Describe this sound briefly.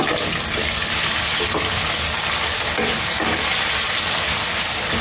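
Curry leaves sizzling in hot oil in a kadai.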